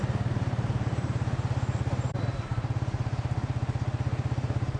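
Motorcycle engine running steadily close by, a low hum with a fast, even pulse, over street noise.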